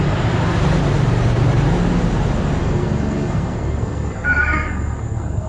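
Steady low rumble and hiss, with one short, harsh animal call about four seconds in.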